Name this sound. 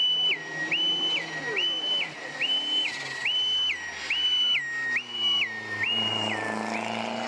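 siren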